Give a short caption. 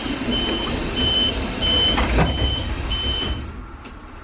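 Door-closing warning beeps of an EN71 electric multiple unit.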